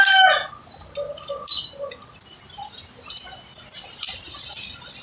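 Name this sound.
rooster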